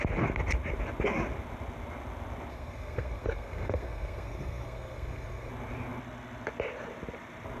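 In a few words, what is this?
handling noise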